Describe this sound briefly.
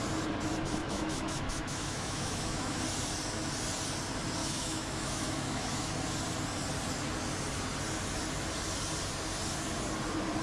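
ANI HPS Compact spray gun with a 1.3 tip hissing as it sprays base coat.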